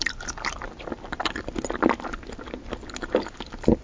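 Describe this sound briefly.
Close-miked eating: biting into and chewing a round red jelly sweet, a dense run of sharp wet clicks and crunches.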